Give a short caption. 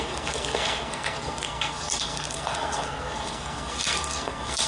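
Crab leg shells being snapped and cracked apart by hand: irregular sharp cracks and crunches, a few of them loud, scattered through the stretch.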